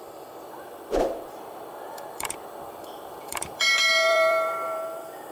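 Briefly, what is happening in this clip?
Metal being handled on a work bench: a few light clicks.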